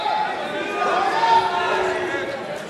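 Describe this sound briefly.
Spectator voices and chatter echoing in a school gym during a wrestling bout.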